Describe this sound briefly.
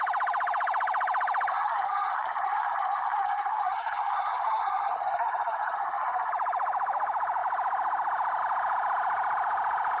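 Sirens of several police vehicles wailing at once, their rising and falling tones overlapping in a continuous, steady wall of sound.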